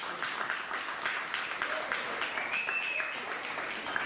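Spectators clapping to acclaim a goal just scored, with a high voice calling out about three seconds in.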